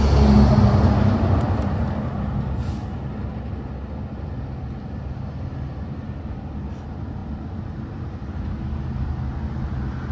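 A heavy truck overtaking close by, its engine rumbling with tyre noise, loudest about half a second in and fading as it pulls ahead. Then steady road noise, swelling again near the end as another vehicle comes past.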